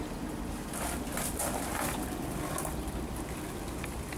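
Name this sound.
camera handling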